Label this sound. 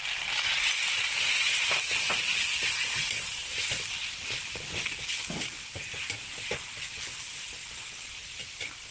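frying food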